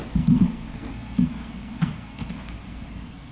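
A few faint, scattered clicks from a computer keyboard and mouse, the loudest just under half a second in, then three or four lighter ones spaced about half a second apart.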